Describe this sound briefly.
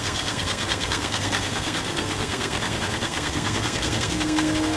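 Graphite pencil scratching on paper in quick, rapid shading strokes, faint.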